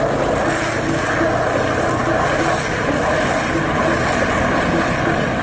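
Steady rushing noise of wind on the microphone and skateboard wheels rolling on asphalt at speed, recorded by a camera moving downhill with the riders.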